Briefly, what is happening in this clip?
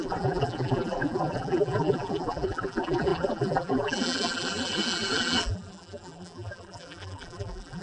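Scuba diver breathing through a regulator underwater.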